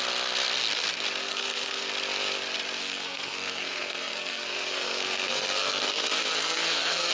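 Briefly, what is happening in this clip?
KTM 950 Adventure's V-twin engine running under way, its note rising and falling with the throttle.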